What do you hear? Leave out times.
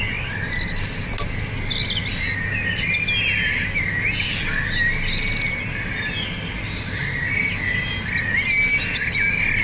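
Dawn chorus: many songbirds singing at once, a dense tangle of overlapping chirps, trills and warbles.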